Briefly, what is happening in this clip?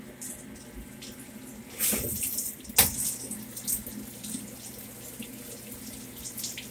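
Water running and splashing inside a wet stainless-steel machine with a foaming tank, over a steady machine hum.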